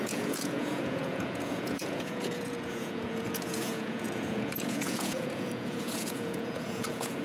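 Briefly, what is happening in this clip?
Caulking gun and hands at work sealing around a doorbell button: a handful of faint, sharp clicks scattered over a quiet background with a low steady hum.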